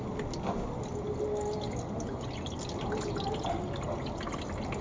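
Coolant poured from a bottle into a Nissan Micra K12's plastic coolant expansion tank, trickling and splashing in the filler neck. The pour starts about half a second in as many small drips and splashes.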